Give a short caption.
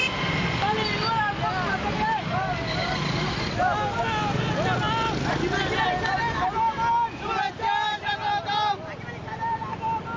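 Several people talking over a steady noisy din.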